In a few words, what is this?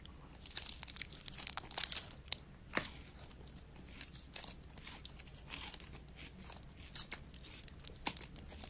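slime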